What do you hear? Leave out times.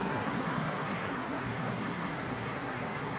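Steady city road traffic.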